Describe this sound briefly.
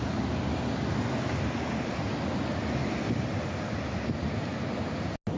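Ocean surf breaking on the beach as a steady wash, mixed with wind rumbling on the microphone.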